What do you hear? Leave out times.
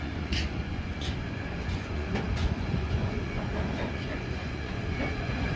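Freight train of tank wagons rolling past: steady rumble of steel wheels on rail.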